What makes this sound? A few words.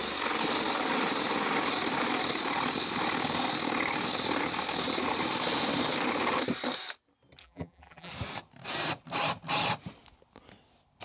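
power drill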